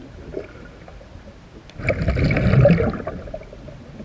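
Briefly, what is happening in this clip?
Scuba diver breathing through a regulator, heard underwater: each inhale is a short, sharp hiss and each exhale a longer, louder rumble of bubbles, about four breaths in all. Faint scattered ticks in between.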